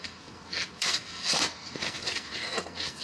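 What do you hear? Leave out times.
Shovel digging into soil and throwing it into a metal wheelbarrow.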